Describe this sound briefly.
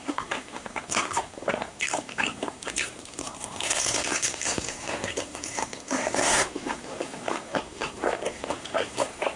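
Crunching and chewing of crispy fried chicken drumsticks: dense crackling from the crisp breading between bites, with a few louder bursts of crunching.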